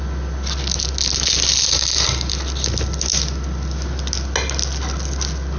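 Crisp, syrup-soaked phyllo layers of şöbiyet crackling and crunching as a fork and knife cut through them, for about two and a half seconds starting half a second in. Near the end, a single sharp clink of metal cutlery on the ceramic plate.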